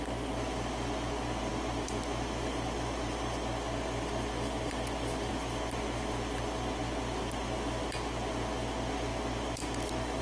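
A steady low hum, with scattered faint clicks of a lock pick and tension wrench working the pin stack in the keyway of an American Series 100 padlock; the clicks come a little closer together near the end.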